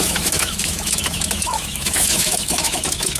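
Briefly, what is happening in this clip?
Domestic chickens pecking feed from a plastic bowl: a busy run of sharp beak taps, with short clucks now and then.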